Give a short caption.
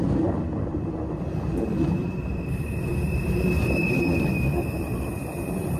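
Freight train's hopper cars rolling over the rail just beside the microphone: a rumble that swells each time a set of wheels passes.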